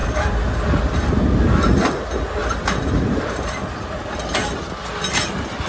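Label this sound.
tractor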